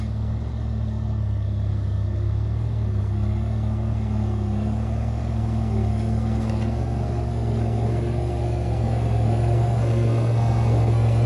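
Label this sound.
tractor engine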